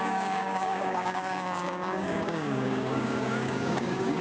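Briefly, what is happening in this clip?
Several autocross cars' engines revving hard on a dirt track, overlapping notes rising and falling as the drivers accelerate, lift off and shift.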